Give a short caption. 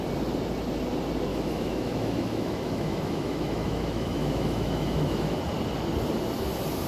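Tokyo Metro Ginza Line subway train moving along an underground platform: a steady electric motor whine over wheel-on-rail rumble.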